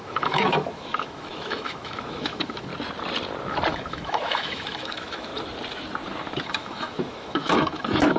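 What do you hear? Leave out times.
Knocks and clatter of a bass being handled and laid on a measuring board in a kayak's cockpit.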